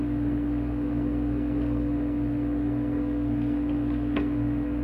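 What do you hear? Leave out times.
Silent lead-out groove of a record playing on a Kenwood KD-3070 direct-drive turntable after the last track ends: a steady hum with a few faint surface ticks.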